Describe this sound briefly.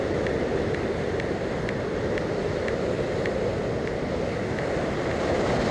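Ocean surf washing and breaking over shoreline rocks, with wind buffeting the microphone.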